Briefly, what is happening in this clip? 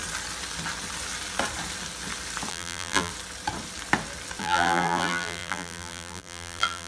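Onion, garlic, ginger and chilli masala sizzling as it fries in a steel pan, stirred with a spoon that clicks against the pan.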